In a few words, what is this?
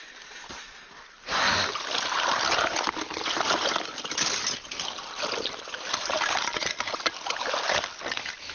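hatchet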